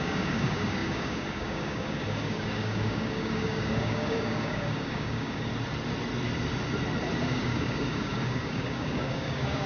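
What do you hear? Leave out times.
Amtrak Northeast Regional passenger cars rolling past on the rails, a steady rumble of wheels with a low hum underneath.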